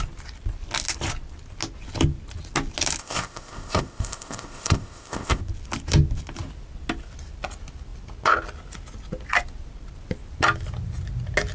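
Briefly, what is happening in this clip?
Soft, poppy DIY slime being squished and pressed by fingers in a plastic tub, making an irregular string of small pops and crackles.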